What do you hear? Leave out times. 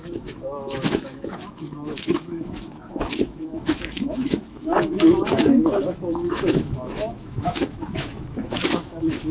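Footsteps of several walkers crunching on a packed-snow and icy path, a quick irregular run of short crunches, with low indistinct talk under them.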